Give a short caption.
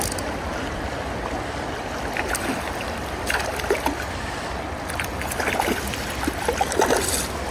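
River current rippling and gurgling right at the microphone, with small irregular splashes from a hooked rainbow trout at the surface.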